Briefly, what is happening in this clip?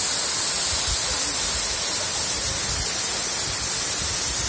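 Waterfall of thin streams pouring down a rock face and splashing onto rocks and a pool: a steady, hissing rush of falling water and spray.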